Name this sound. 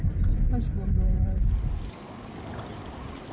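river water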